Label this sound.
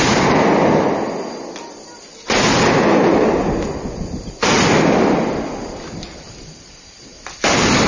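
firecracker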